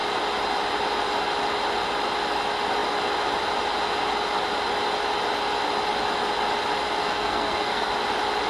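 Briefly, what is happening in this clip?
A projector running: a steady mechanical whir with a constant hum through it.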